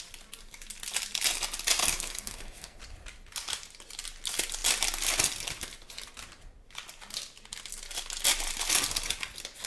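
Foil wrapper of a 2020 Panini Prizm football card pack crinkling and tearing as it is ripped open by hand, in several bursts with a short lull about halfway.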